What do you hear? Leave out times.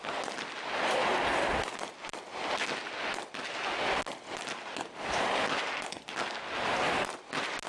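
Fireworks display: aerial shells bursting in a rapid, irregular series of bangs, with crackling from the bursting stars in between.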